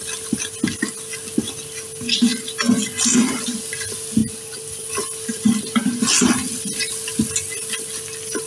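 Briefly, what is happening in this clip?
Wooden spoon scraping and knocking against a stainless steel pot while stirring a spice paste frying in oil, in scattered short strokes. A faint steady hum runs underneath.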